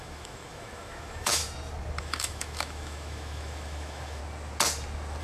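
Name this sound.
air rifle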